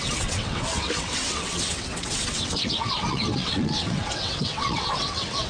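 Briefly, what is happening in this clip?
Birds calling.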